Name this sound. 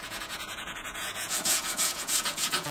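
sander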